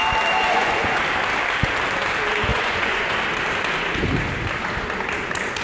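Crowd applauding and cheering, slowly dying down.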